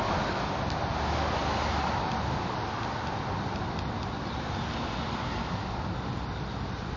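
Street traffic noise: a steady rush of passing cars that slowly fades, with a single sharp knock near the end.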